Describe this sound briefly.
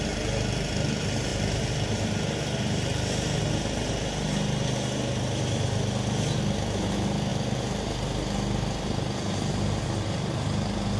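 The small gasoline engines of a Craftsman 12.5 hp lawn tractor and a 13.5 hp Swisher 60-inch tow-behind mower running steadily under load while mowing long grass.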